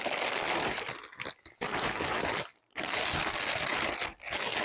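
Thin plastic bag crinkling and rustling as it is handled and pulled open inside a cardboard box, with one brief pause a little past halfway.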